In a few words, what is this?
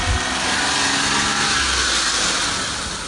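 van engine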